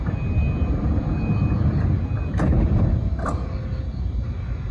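Door-closing warning on a JR E235 series 1000 train: three evenly spaced beeps, then the sliding doors shut with two knocks about a second apart, over the low hum of the standing train.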